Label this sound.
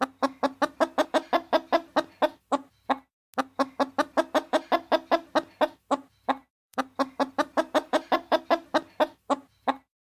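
chicken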